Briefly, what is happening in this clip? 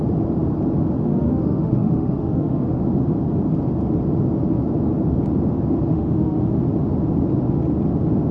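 Steady low rumble inside the cabin of a Boeing 767-300ER in flight: engine and airflow noise heard from a window seat beside the wing.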